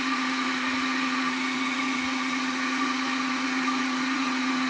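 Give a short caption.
Arno electric countertop blender switched on and running steadily at one speed with an even motor hum and whir, blending a runny cake batter of eggs, oil, milk, sugar and flour.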